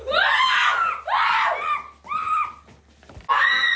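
Young boys screaming, four high-pitched screams in a row, the last after a short break.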